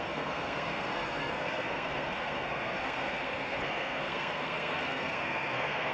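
Airbus A319 twin jet engines running at taxi power: a steady, even rush of engine noise with no change in pitch.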